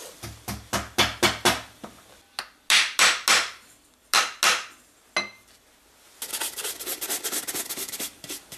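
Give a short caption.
Shoemaker's hammer striking, in runs of four or five quick, sharp blows with pauses between.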